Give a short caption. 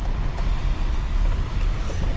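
Steady low rumble of a car driving along an unpaved gravel road, heard from inside the cabin: tyre, road and engine noise with some wind.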